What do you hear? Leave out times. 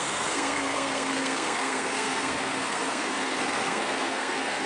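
A diesel train moving through the station, a steady rumble of engine and wheels on rail.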